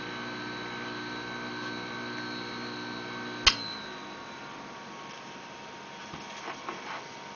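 Jeweler's lathe running with a steady hum and a high whine while a carbide drill bit in a hand-held drill runner cuts a 0.55 mm pivot hole in hardened steel stock. About three and a half seconds in there is one sharp click, after which the running tones fall away. A few faint taps follow near the end.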